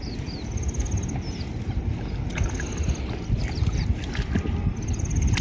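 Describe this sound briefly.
Water sloshing and splashing at the river's edge as a hooked fish is hauled in on a hand line.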